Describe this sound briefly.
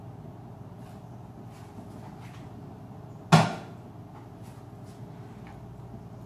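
Cookware knocking on a hard kitchen surface.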